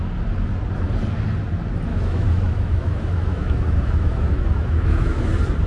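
Motor traffic on a city street: a steady low engine rumble from a nearby vehicle, with a short hiss about four and a half seconds in.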